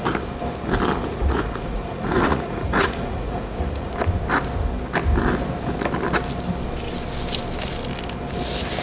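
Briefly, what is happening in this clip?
Wet sponge soaked in blue liquid being squeezed by hand.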